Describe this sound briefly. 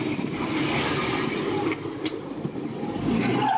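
Jeep Wrangler Rubicon engine working under load as it crawls up a steep sandstone ledge.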